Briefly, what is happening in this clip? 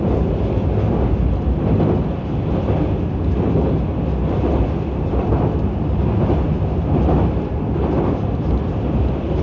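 Inside a Tobu limited express Ryōmō train running at speed: a loud, steady rumble with regular clatter from the wheels as it crosses a long steel truss bridge.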